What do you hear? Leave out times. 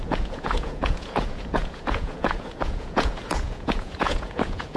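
A runner's footsteps on a packed dirt and gravel trail, landing in a steady, even rhythm.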